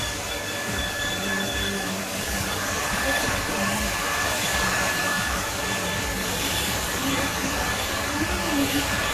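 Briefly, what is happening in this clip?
Handheld hair dryer blowing steadily as it dries a dog's wet coat: a rush of air with a thin, steady high whine on top.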